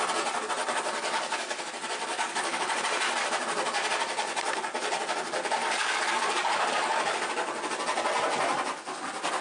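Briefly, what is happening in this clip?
Graphite pencil scratching and rubbing across a stretched canvas in quick, continuous shading strokes. It breaks off briefly now and then as the pencil lifts.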